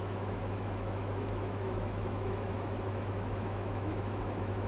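Steady fan noise with a low electrical hum underneath, and one faint light click about one and a half seconds in.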